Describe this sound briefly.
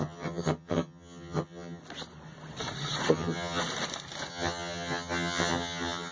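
Plastic food-storage containers and lids being handled: a run of light plastic clicks, taps and knocks.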